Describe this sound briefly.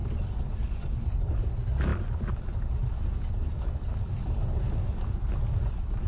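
Wind buffeting the microphone: a loud, steady low rumble, broken by a few brief knocks.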